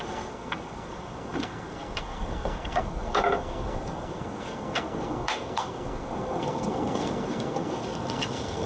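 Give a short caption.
Ivy (Hedera) being pulled off a brick wall: irregular snaps and crackles of its stems, with rustling of the leaves and a longer rustle near the two-thirds mark.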